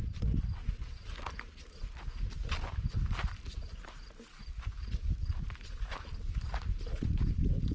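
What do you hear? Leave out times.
Footsteps of a walker on a dry, dusty dirt trail: a steady run of short crunching steps, with a low rumble underneath that swells and fades.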